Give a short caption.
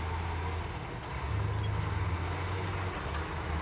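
Heavy diesel dump truck engines running.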